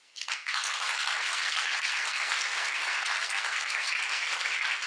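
Audience applauding, breaking out sharply about half a second in and then keeping up steadily.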